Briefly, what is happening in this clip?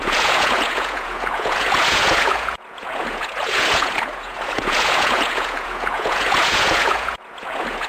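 Sea surf: waves breaking and washing up the shore in swelling, rushing surges. The same short stretch repeats.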